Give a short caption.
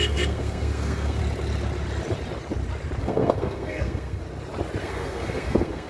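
Steady low engine drone from inside a moving road vehicle, with traffic noise.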